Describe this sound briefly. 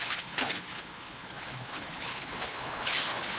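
Raw burger patties sizzling on a hot charcoal grill grate, with aluminium foil crinkling in two spells as the next patty is unwrapped.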